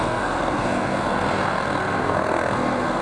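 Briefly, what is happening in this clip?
MD 500-series light helicopter hovering close by, its turboshaft engine and main and tail rotors making a loud, steady drone that never lets up.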